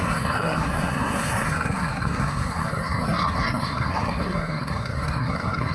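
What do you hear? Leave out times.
Diesel tractor engine running steadily with a low, even rumble, and faint voices in the background.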